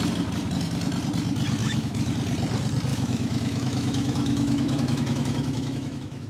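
Small boat's engine running steadily under way, with water rushing and splashing from the wake along the hull.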